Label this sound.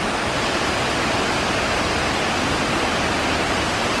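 river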